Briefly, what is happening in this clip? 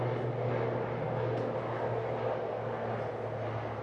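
Finnair ATR 72's twin turboprop engines climbing out after takeoff: a steady low propeller hum over a broad engine and air rush, fading slightly as the aircraft moves away.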